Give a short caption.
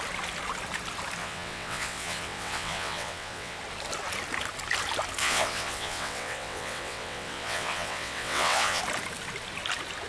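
Water trickling and splashing.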